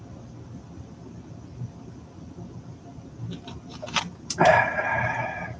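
Mostly quiet room tone; about three and a half seconds in, a few sharp clicks, then a slurping sip of a drink lasting about a second.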